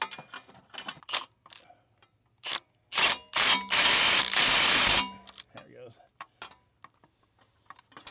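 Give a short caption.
Power impact wrench driving a socket on an extension to run up the downpipe flange nuts. Short trigger blips come first.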